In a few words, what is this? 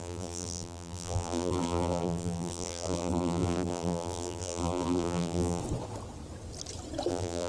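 canoe paddle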